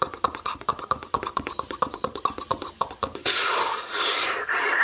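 Fast ASMR mouth sounds: a rapid run of sharp mouth clicks for about three seconds, then a loud breathy hiss for about a second.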